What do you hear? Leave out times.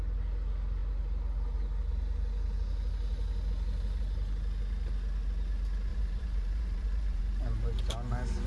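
Engine and road rumble inside the cab of a moving manual light truck, steady and loud.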